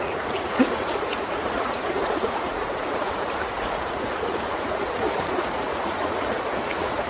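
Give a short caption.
Forest stream running: a steady rush of water, with a few brief louder flecks in it.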